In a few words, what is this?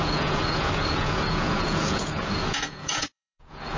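hum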